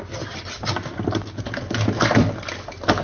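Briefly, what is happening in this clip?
Cooked mud crabs being handled in a plastic tub of cold water: irregular water splashes and small clicks and knocks of shell and knife as their ties are cut off.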